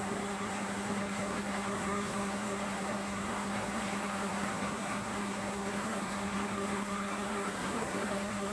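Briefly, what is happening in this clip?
Red chilli grinding machine (spice pulveriser) running at full speed while dried red chillies are fed into it: a loud, steady mechanical hum.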